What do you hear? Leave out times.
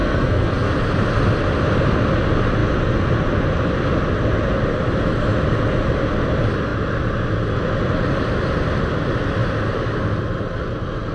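Steady noise of a moving vehicle mixed with wind buffeting the microphone.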